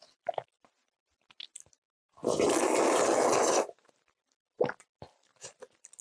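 A loud slurp of kalguksu noodles and broth sucked in off a wooden spoon, lasting about a second and a half from about two and a half seconds in, followed by a few soft clicks of chewing.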